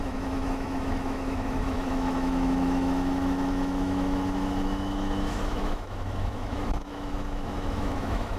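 Motorcycle engine running steadily at cruising speed, with low wind rumble on the microphone.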